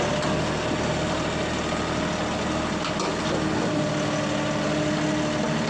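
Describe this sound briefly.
Kioti compact tractor's diesel engine running steadily as the tractor climbs onto a trailer, with occasional sharp metal clanks.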